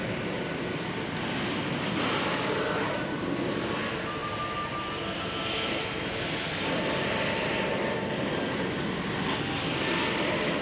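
T-80 tanks' gas-turbine engines running with a steady jet-like whine, mixed with the rumble and clatter of their tracks as they manoeuvre on dirt.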